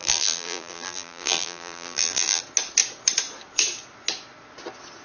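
Ruger Super Single Six revolver's action being worked by hand: about a dozen sharp metallic clicks at an uneven pace as the hammer is drawn back and the cylinder is turned with the loading gate open. The clicks stop shortly after three and a half seconds in.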